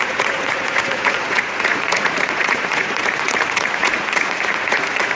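Audience applauding: dense, steady clapping from a concert hall crowd.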